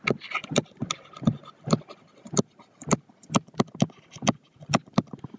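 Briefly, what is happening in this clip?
A stylus tapping against a tablet's writing surface while a word is handwritten.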